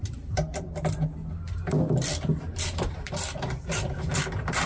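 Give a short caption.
Ratchet tool clicking in long, quick runs as screws are undone from a washing machine's tub front.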